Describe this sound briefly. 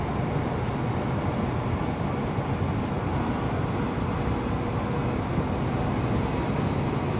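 Steady road noise of a car driving on a snowy highway: engine and tyre rumble heard from inside the cabin.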